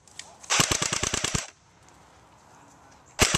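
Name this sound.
airsoft gun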